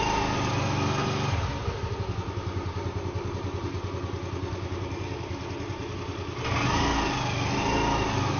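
An engine running with a rapid low throb; about two-thirds of the way through it grows louder and a wavering higher tone joins in.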